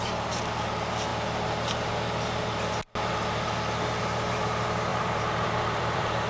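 Off-road vehicle engine running steadily at low revs, with a brief break about two and a half seconds in.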